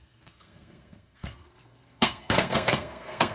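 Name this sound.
aluminium foil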